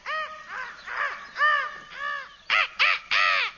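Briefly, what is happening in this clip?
A man's voice letting out a rapid string of short, high 'ah!' cries through cupped hands, each rising and falling in pitch, bird-like. Four come quickly.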